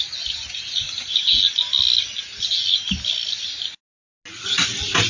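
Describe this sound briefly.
Outdoor background with a few bird chirps over a steady high hiss.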